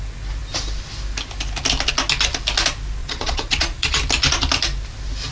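Computer keyboard typing: two quick runs of keystrokes with a short pause between, as an IP address is entered.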